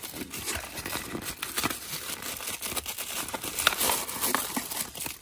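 Plastic toy packaging crinkling and rustling in irregular crackles as it is handled and torn open.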